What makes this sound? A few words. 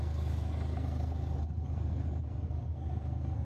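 truck engine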